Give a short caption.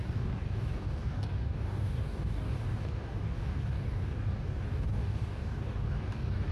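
Vintage tractor's engine running steadily while it pulls a mounted plough through the soil.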